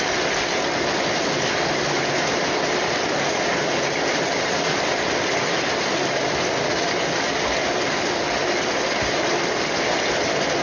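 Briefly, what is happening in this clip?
Kinetic sand crunching and crumbling as it is cut, pressed and scooped by hand, a dense, steady crackle.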